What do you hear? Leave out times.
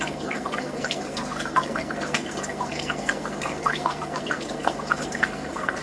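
Water dripping and trickling in a turtle aquarium, many small irregular drips over a steady low motor hum, typical of a running tank filter.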